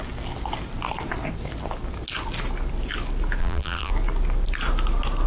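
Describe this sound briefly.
Close-miked eating of whipped-cream chocolate sponge cake: soft, wet chewing and mouth sounds broken by many sharp clicks.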